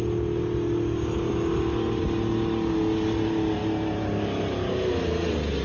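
Diesel semi-truck engine running hard under heavy load while dragging a pulling sled along a dirt track. Its note holds steady, then falls in pitch over the last couple of seconds as the truck comes past close by.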